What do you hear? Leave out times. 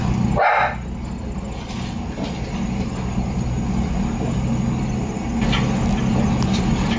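A dog barking in short bursts.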